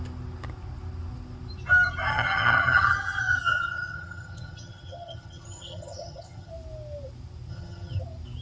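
Chicken calling: one loud, drawn-out call about two seconds in that lasts under two seconds, followed by a run of soft, low calls that each fall in pitch.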